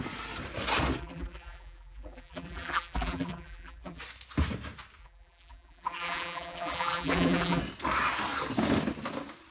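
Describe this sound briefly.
Pieces of scrap aluminium clattering and rattling in a plastic crate as they are handled and shifted, with the crate knocking and scraping.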